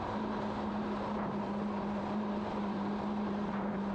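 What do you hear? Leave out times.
Kawasaki SX-R 1500 stand-up jet ski's four-stroke four-cylinder engine running at a steady cruising throttle, with water rushing past the hull.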